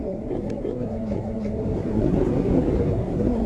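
Wind buffeting an action camera's microphone high on an exposed chimney top: a dense, steady low rumble.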